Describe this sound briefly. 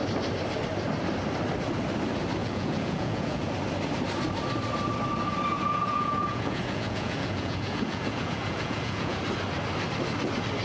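Steady running noise of a narrow-gauge steam train's coaches on the rails, heard from an open coach.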